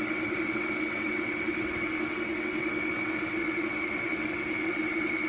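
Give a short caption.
Ninja Professional Plus Kitchen System blender motor running steadily on its Auto-iQ Dough program, mixing chocolate chips into cookie dough. It makes an even, unchanging hum with a high whine over it.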